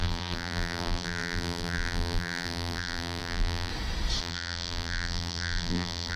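A bird calling outdoors in a series of short, evenly spaced calls, about two a second, pausing briefly about three and a half seconds in before starting again. A brief low thump about five and a half seconds in.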